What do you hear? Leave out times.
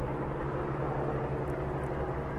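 Engine drone of something passing, with several low hums whose pitches shift slowly.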